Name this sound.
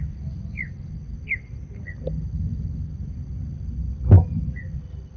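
bird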